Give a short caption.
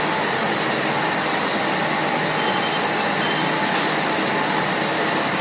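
Steady room noise: an even hiss with faint high whining tones.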